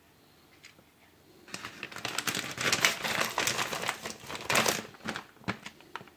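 Plastic bag of frozen french fries crinkling as it is handled, loudest from about one and a half to five seconds in, then a few light clicks.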